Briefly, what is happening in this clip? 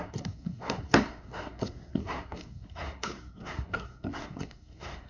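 Self-drilling plastic drywall anchor turned by hand with a screwdriver, its threads carving through the drywall: irregular scraping and clicking.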